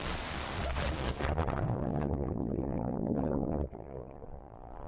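Waterfall cascade rushing, then heard from under the water as the camera plunges into the pool: the bright hiss turns into a muffled, heavy churning with a low rumble, which falls away suddenly a little before four seconds in, leaving a dull, muffled rush.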